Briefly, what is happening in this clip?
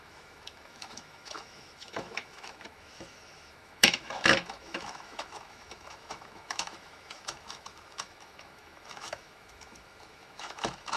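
Card stock being handled: scattered rustles, taps and crinkles as small card pieces are fitted and pressed onto a folded card box, with several louder crackly bursts of paper handling.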